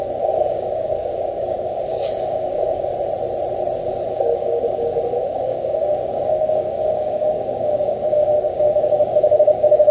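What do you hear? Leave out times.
Icom IC-7300 receiver audio on 20-meter CW: band hiss heard through the narrow CW filter, with a weak Morse code signal's tone keying on and off.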